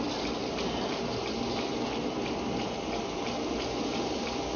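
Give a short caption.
A 1933 working-model Fourdrinier paper machine running: vacuum pumps and water on the forming wire make a steady rush, over a fast, even clatter from the machine's drive.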